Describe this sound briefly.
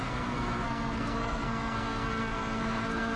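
Rally car engine heard from inside the cockpit, driven hard.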